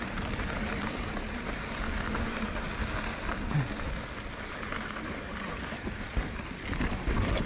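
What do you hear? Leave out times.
Mountain bike being ridden over a rocky trail: tyres crunching over rock and gravel and the bike rattling, with scattered sharp knocks and a steady rush of wind on the microphone.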